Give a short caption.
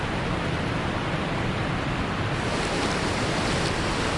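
Fast floodwater rushing and churning in a flash-flooded creek that usually carries only a trickle.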